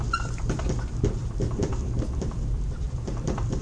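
Dry-erase marker writing on a whiteboard: faint scratchy strokes with a few short high squeaks.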